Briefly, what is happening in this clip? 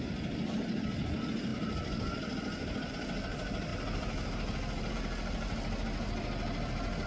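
School bus engine running steadily as the bus drives slowly through deep floodwater.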